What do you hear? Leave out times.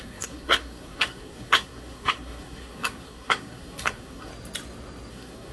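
Eating utensils clicking and tapping against bowls during a meal.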